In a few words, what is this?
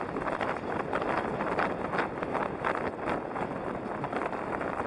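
mountain bike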